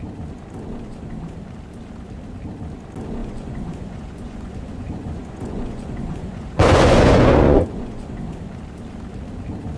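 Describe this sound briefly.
Steady rain.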